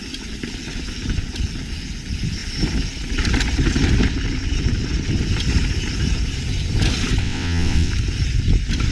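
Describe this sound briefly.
Mountain bike riding down a loose, rocky gravel trail: a steady low rumble of tyres crunching over stones, broken by several sharp knocks and rattles as the bike hits rocks.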